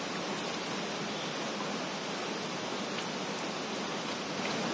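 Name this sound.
stream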